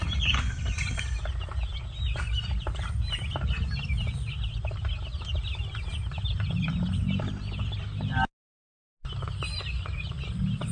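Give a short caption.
A flock of young Rhode Island Red chickens cheeping and clucking together in a dense continuous chatter over a steady low rumble.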